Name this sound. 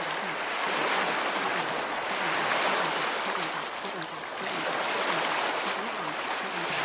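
water noise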